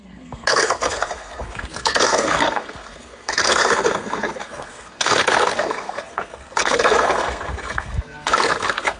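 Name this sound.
water splashing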